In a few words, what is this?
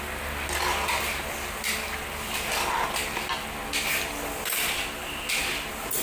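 spatula and wok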